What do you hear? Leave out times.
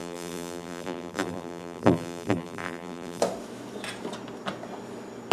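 Plastic food processor bowl and lid clunking as they are handled.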